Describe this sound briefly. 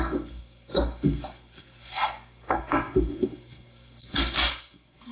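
Handling noise: a metal gas lighter and its parts clacking on a wooden table and against each other, with a paper tissue crumpled and rubbed as they are wiped dry, in a series of sharp knocks and short rustles.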